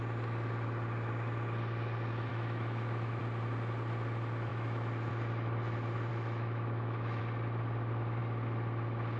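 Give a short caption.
Cessna 182S's Lycoming IO-540 six-cylinder engine and propeller running at cruise power, about 2300 rpm, heard as a steady drone inside the cockpit.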